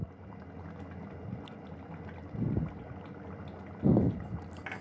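Thick chicken curry being stirred in a pot with a wooden spatula: a few soft strokes, the loudest about four seconds in, over a steady rushing noise.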